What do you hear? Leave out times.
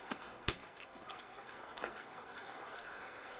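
Scattered small clicks and taps of hard plastic and metal parts being handled at a Kenmore Ultra Stitch 12 sewing machine's handwheel.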